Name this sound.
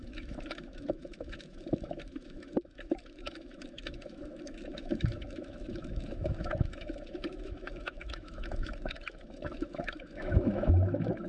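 water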